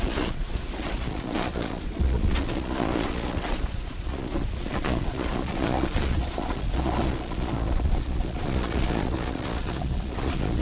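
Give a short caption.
Wind rushing and buffeting over an action camera's microphone during a fast descent on snow, a loud, steady rush with a shifting texture, mixed with the scrape of edges on snow.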